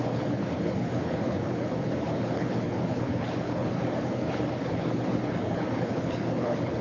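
Steady, loud mechanical roar of commercial kitchen background noise, with a few faint clicks.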